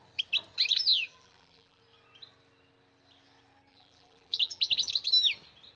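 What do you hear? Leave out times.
European goldfinch singing.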